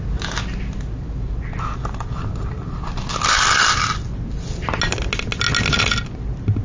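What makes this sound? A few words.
beads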